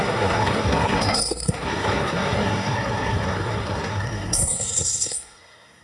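Pillar drill running as its bit bores into a steel angle bar, with two short high squeals from the bit cutting the steel, about one and about four seconds in. The noise drops away suddenly about five seconds in.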